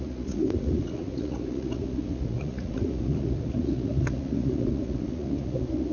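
Low, steady rumble from a trail camera's microphone, with scattered faint clicks and ticks.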